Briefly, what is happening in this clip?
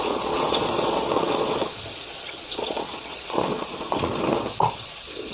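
Homemade slime squeezed and kneaded in the hands: irregular wet squelching, with a couple of sharp clicks.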